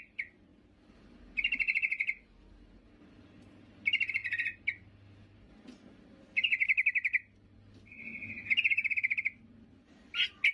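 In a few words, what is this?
bulbul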